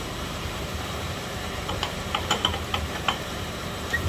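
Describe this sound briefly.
Sunnen LBB-1699 precision honing machine running steadily while a forged aluminium piston's wrist-pin bore is stroked back and forth over its spinning mandrel, honing the bore out for pin clearance.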